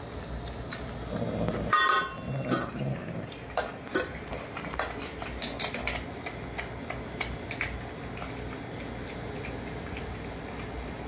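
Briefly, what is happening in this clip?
Kittens eating wet cat food from stainless steel bowls: chewing and lapping, with sharp clinks as their mouths and the food knock the metal. Now and then a low growl while they eat.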